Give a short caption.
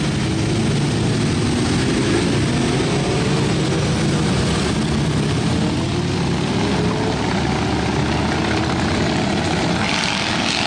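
Motorcycles riding past one after another, their engines revving, the pitch rising and falling as each goes by, over a continuous rumble of engines.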